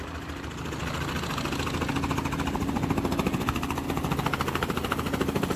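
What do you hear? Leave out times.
Small two-bladed helicopter running close by with its rotor turning.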